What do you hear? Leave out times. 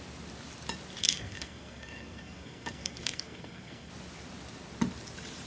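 Loose glitter, sequins and small decorative pieces being stirred by hand through slime in a glass bowl: light, irregular clicks and clinks against the glass.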